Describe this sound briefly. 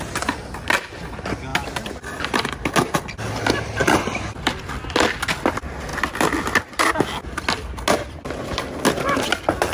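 Skateboards rolling on smooth concrete, with many sharp wooden clacks of boards popping and landing.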